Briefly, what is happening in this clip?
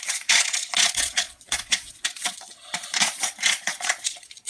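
Hand-twisted salt grinder grinding salt onto a baking pan.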